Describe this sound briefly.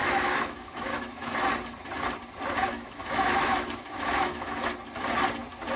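Longarm quilting machine stitching an edge-to-edge pattern through a quilt, the motor and needle running fast.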